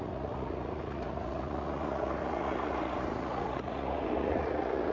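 Helicopter approaching, its rotor and engine noise growing steadily louder over the low, steady hum of the ship's engines.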